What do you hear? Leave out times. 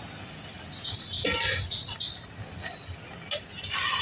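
Small birds chirping in two short runs, over handling sounds as cut vegetables are moved from a pot of water into a steel cooking pot: a stretch of wet rustling.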